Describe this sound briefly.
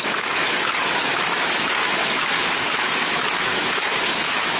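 MBO B-123 buckle paper folder running, feeding sheets through its fold plates and rollers: a steady dense clatter with fine rapid ticking.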